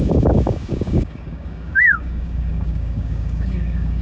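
Wind buffeting the microphone for about the first second, then the steady low hum of an idling car, with one short whistle-like chirp, rising then falling, about two seconds in.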